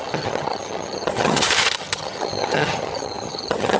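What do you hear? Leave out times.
Consumer firework battery (multi-shot cake) firing shot after shot.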